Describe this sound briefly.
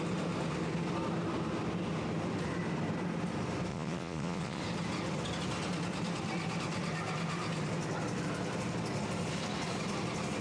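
Car engine running at a slow crawl, a steady low drone, with people talking in the background.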